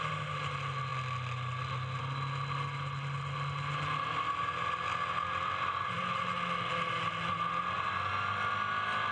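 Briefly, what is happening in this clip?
Kawasaki ZRX1200's inline-four engine under way, ridden on the open road. Its revs rise and fall through the bends.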